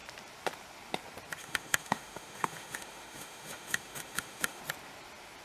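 Kitchen knife chopping red cabbage on a plastic cutting board: a dozen or so irregular sharp knocks of the blade on the board, stopping about a second before the end.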